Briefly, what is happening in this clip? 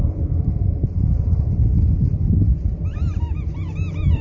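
A horse cantering on a wood-chip arena, its hoofbeats thudding under a low rumble of wind on the microphone.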